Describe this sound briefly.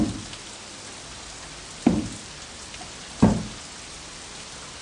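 A series of dull single thuds or drips at uneven intervals, about nine in all with a few fainter ones, each dying away quickly over a low steady hum.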